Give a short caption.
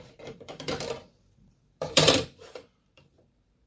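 A plastic set square and a drawing board's sliding parallel rule being dragged across the paper and set in place. It comes as a run of short scrapes and knocks.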